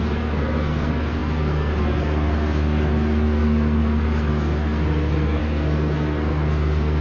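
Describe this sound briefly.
Steady low droning hum with a few steady tones over it and an even background hiss, a continuous machine-like room drone.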